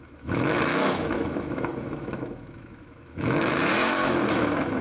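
Ford Mustang GT 5.0 V8 with an Armytrix valvetronic exhaust, revved twice: each rev rises in pitch and falls back, the second held a little longer, with a lower idle rumble between them.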